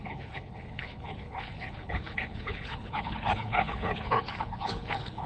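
A large dog panting quickly and rhythmically. The panting grows loudest about three and a half seconds in as the dog comes up close.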